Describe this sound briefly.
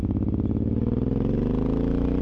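Suzuki M109R's 1783 cc V-twin accelerating.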